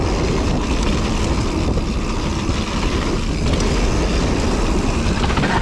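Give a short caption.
Wind rushing over the microphone mixed with a mountain bike's tyres rolling on a dirt trail at speed.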